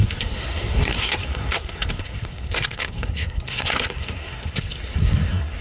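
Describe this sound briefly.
Dog pawing and scraping at beach sand and pebbles, making short irregular scratchy crunches over a steady low wind rumble on the microphone.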